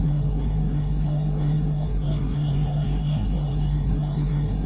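Steady electrical mains hum: a low, even buzz with a stack of overtones, unchanging throughout.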